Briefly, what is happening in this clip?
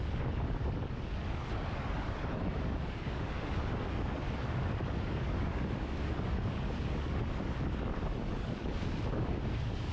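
Floodwater rushing and splashing against a car as it wades through a flooded road, a steady churning wash, with wind buffeting the microphone.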